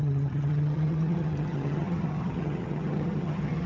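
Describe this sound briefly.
Snowmobile engine running under way, its pitch rising and falling as the throttle is worked.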